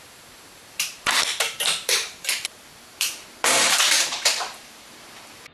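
Sharp clicks and snaps from a spring-loaded click pen packed with three springs: a quick run of clicks about a second in that die away in loudness, like the parts being fired out and clattering. Another single click follows, then a longer rustle of handling.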